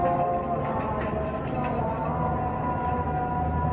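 Passenger train rolling slowly through a station on the loop line, wheels clicking over the track, with a low rumble that grows toward the end. A held tone fades out within the first second.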